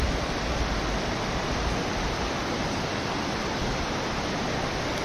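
Shallow mountain river rushing over a stony bed: a steady, even rush of flowing water.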